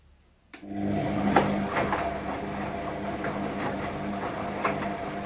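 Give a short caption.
Luxor WM 1042 front-loading washing machine turning its drum during a rinse.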